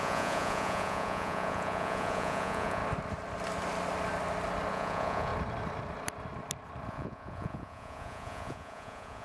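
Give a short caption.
A steady motor hum with several steady tones under a rushing noise.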